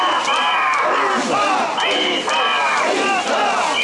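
A crowd of mikoshi bearers shouting the rhythmic "wasshoi, wasshoi" chant in unison as they carry a portable shrine. A high steady whistle sounds in short double blasts about every two seconds over the chant.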